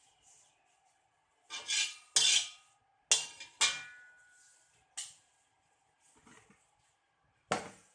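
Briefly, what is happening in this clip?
Slotted metal spatula knocking and scraping in an empty metal wok.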